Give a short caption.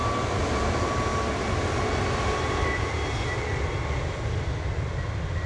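Airbus A340's four jet engines running as the airliner taxis past close by.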